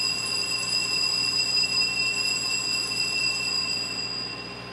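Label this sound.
altar bell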